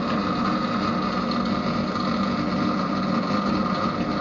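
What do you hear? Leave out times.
Panda display automaton's drive mechanism running with a steady whirring hum as it moves its paw and mouth.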